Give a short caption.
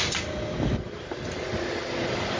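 Sharp snaps of a pneumatic upholstery staple gun driving staples through fabric into a wooden sofa frame.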